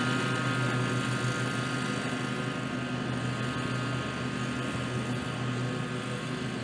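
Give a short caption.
Scag zero-turn riding mower's engine running.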